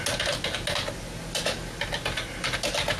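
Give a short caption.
Typing on a computer keyboard.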